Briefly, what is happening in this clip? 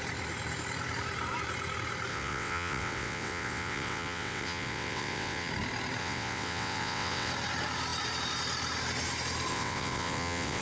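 Small engine of a tracked crawler carrier loaded with rice sacks running steadily as it drives over the stubble and up the bank, growing a little louder over time.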